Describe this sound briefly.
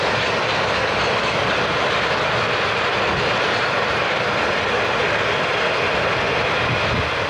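Double-stack container freight train rolling past, its steel wheels running steadily on the rails.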